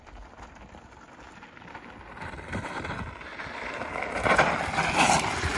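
Mountain bike tyres crunching and crackling over loose gravel on a descent, growing louder as the rider comes close and loudest over the last two seconds.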